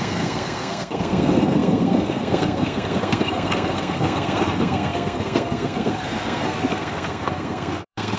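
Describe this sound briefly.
Motorcycle engine running while riding, with wind rushing over the microphone.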